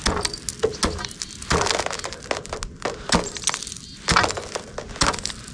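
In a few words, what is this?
ice cracking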